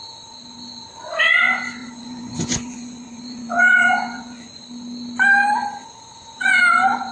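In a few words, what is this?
cat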